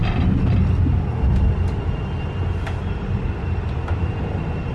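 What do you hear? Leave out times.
Steady low rumble of a moving Rovos Rail passenger train heard from inside its carriage, with scattered clicks and knocks.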